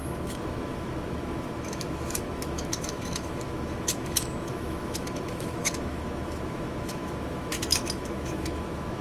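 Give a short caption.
Metal M14-type trigger-group parts clicking and clinking as they are handled and fitted together by hand.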